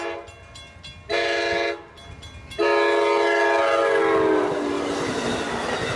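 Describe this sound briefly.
Amtrak Surfliner locomotive horn sounding four blasts for a grade crossing, the last one long and dropping in pitch as the train goes by. The rush of the passing train follows.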